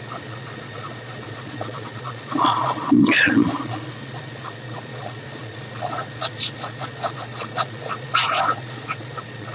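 A small paintbrush stroking paint onto a canvas: faint, scratchy short strokes, with a quick run of about four a second starting about five and a half seconds in.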